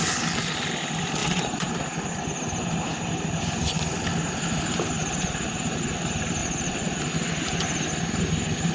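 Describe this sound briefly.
Spinning rod and reel being handled.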